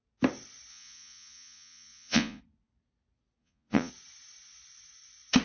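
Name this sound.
compressed air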